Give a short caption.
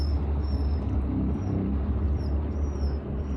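Wind buffeting the microphone as a steady low rumble.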